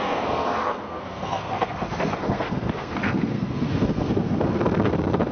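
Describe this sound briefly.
Jeep CJ7 driving on a paved road, heard from a microphone mounted outside by the front wheel: wind buffeting the microphone mixed with tyre and road noise.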